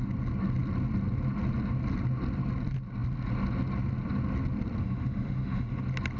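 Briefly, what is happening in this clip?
Steady wind buffeting and road rumble picked up by a GoPro Hero 3+ on a bicycle riding along a lane.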